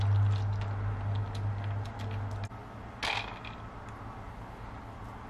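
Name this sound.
frozen strawberries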